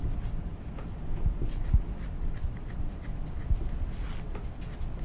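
Scissors cutting through cheesecloth: a scattering of short, irregular snips and blade clicks over a steady low hum.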